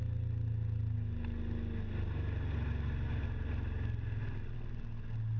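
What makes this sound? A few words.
boat engine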